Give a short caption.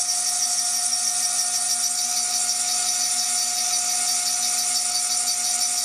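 CNC milling machine spindle running steadily with a high-pitched whine as a sharp reground cutter engraves the glass of a beer bottle.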